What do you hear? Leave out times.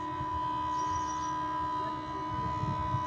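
Train horn held in one long steady blast, growing louder as the speed trial train approaches.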